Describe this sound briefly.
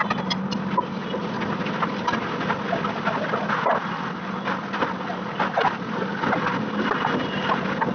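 Steel pots, plates, bowls and utensils clinking and clattering as they are handled at a kitchen counter, in irregular knocks with a few louder clanks, over a steady low hum.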